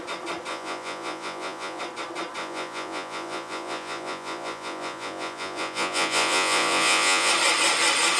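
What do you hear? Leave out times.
Serdi valve-seat machine running with a fast pulsing.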